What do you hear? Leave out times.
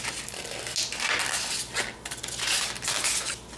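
Small 6–9 volt DC mini air pump motor running off a 9-volt battery, buzzing steadily as it pumps air into a long modelling balloon.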